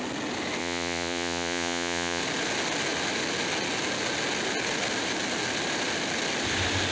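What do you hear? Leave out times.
Large aircraft heard from a camera by its landing gear: rushing airflow and engine noise building as it lifts off the runway.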